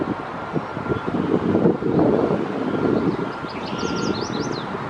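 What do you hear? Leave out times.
Road traffic on a highway bridge.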